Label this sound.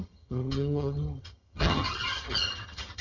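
voice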